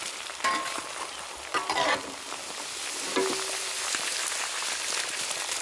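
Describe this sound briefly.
Prawns frying in sesame oil, a steady loud sizzling hiss.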